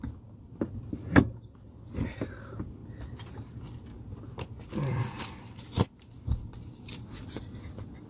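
Scattered knocks and clicks of things being handled and moved in a small room, the loudest a sharp knock about one and a half seconds in and another about six seconds in, over a steady low hum.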